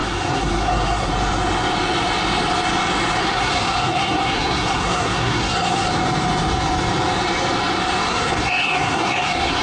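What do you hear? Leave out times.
Steam locomotive, the Southern Railway U class 2-6-0 No. 31806, standing at a platform with steam hissing steadily from it before departure.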